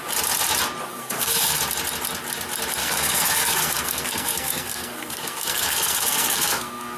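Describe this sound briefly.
Consew 744R-30 walking-foot (triple-feed) industrial sewing machine stitching through a thick stack of leather and webbing layers.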